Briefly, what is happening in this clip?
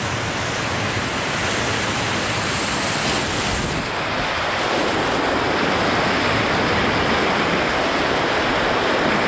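River whitewater rushing around a kayak.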